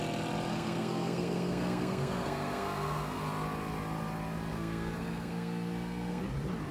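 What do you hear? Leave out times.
V8 engine at full throttle, heard from inside the car, accelerating hard through the gears.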